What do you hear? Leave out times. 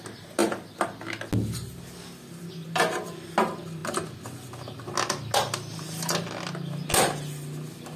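Plastic covers being pressed and snapped onto slotted cable trunking: a series of quiet clicks and knocks.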